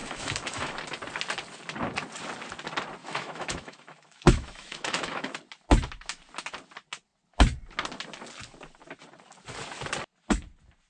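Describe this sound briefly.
Plastic vapor-barrier sheeting rustling and crinkling as it is pulled snug over roof rafters, with a dozen or so sharp knocks at irregular intervals as the sheet is fastened to the rafters.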